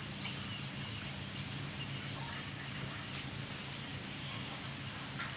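Insects trilling steadily: a continuous high-pitched drone that swells and eases every second or so, over a faint low hum.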